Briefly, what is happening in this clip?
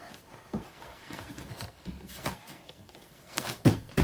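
Folding foam gymnastics mat being handled and unfolded on a carpet, with scattered soft taps and rustles.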